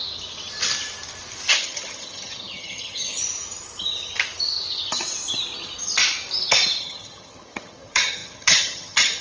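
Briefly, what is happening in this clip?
Wood being chopped on a stump chopping block: a few scattered knocks.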